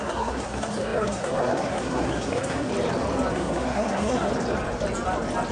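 Steady background chatter of many diners talking at once in a restaurant, overlapping voices with no distinct words.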